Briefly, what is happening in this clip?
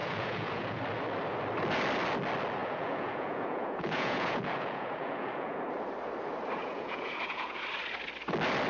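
Battle sound of continuous gunfire and artillery explosions.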